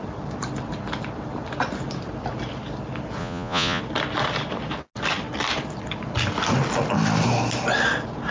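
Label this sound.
clicks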